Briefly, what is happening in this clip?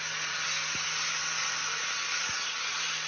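Small handheld power tool running steadily as it works along a wooden board, a constant hiss over a low hum.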